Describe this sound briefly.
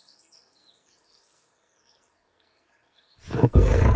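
A big cat roaring.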